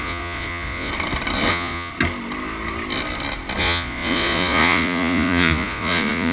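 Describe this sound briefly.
Dirt-bike engine heard close up from a camera mounted on the bike, revving up and down as it is ridden along the trail.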